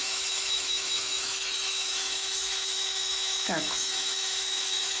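Electric manicure drill running at a steady speed, a fine bit working around the cuticle of a fingernail; a steady, even whine.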